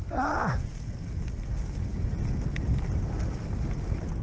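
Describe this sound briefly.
Mountain bike descending a dirt trail at speed: wind buffeting the camera microphone as a heavy rumble, with the tyres rolling over dry leaves and dirt and the bike rattling over bumps.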